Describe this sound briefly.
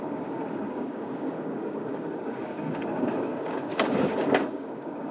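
Car cabin noise, engine and tyres on the road, from an automatic car pulling away from the kerb. It rises steadily out of near silence as the car gathers speed, with a few light clicks.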